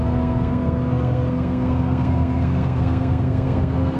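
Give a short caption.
BMW E36 M3's 3.0-litre straight-six engine heard from inside the cabin at motorway speed, over road and wind noise.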